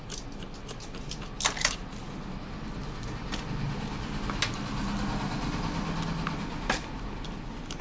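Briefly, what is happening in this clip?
Scattered light clicks and taps from a small screwdriver and fingers working at the metal side frame of an opened iPhone 6 Plus, over a steady low hum.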